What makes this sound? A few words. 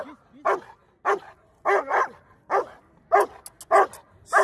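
dog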